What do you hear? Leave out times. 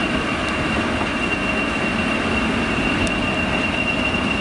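GWR High Speed Train with a Class 43 diesel power car moving slowly past on a station platform.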